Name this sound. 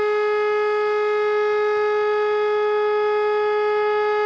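siren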